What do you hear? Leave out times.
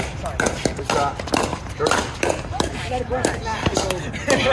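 Pickleball rally: sharp hollow pops of paddles striking a plastic pickleball, and the ball bouncing on the hard court.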